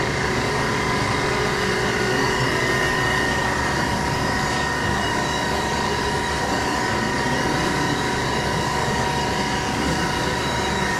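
Brown & Sharpe 618 Micromaster hydraulic surface grinder running, its spindle motor and freshly rebuilt hydraulic pump giving a steady hum with several steady whining tones while the hydraulic table traverses.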